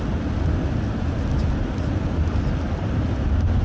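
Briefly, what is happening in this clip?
Steady low rumble of a car driving on a wet road, heard from inside the cabin: engine and tyre noise from the rain-soaked surface.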